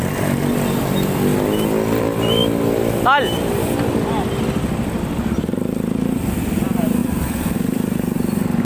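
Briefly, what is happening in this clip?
Traffic and wind noise heard from a moving bicycle: a dense low rumble of passing vehicles and air on the microphone.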